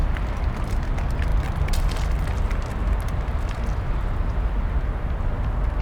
path of seasons, vineyard, piramida, maribor - ice chips
small parts of ice, crows, traffic hum
Slovenia, 5 February 2014